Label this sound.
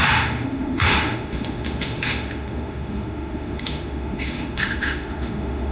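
egg cracking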